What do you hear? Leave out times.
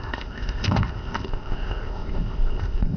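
Lake water sloshing and gurgling around a camera held right at the surface beside a boat's hull, with scattered sharp knocks and splashes.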